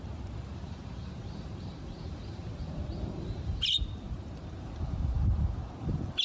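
Two short, sharp bird chirps about two and a half seconds apart, over wind rumbling on the microphone.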